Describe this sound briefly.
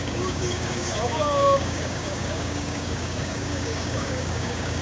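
Phone-recorded street noise.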